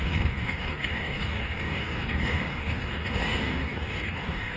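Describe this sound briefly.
Small motorbike engine running steadily at riding speed, heard through wind rush on the bike-mounted camera's microphone.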